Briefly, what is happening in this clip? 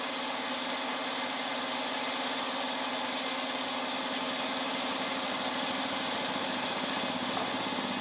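Computer-to-plate (CTP) platesetter running.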